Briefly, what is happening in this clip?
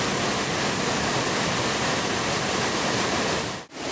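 Small waterfall pouring into a rock pool.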